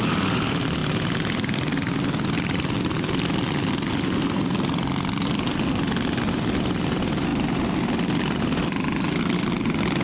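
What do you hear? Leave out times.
Mini bike engines running steadily while riding, a continuous loud drone with no letup.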